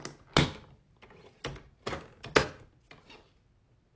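Paper trimmer with its scoring blade being worked over cardstock: a run of sharp plastic clicks and light knocks, the two loudest about half a second and two and a half seconds in.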